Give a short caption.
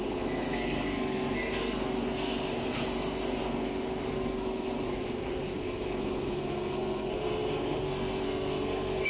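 Automatic checkweigher's belt-conveyor motors running with a steady hum.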